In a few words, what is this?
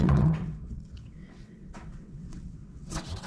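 pliers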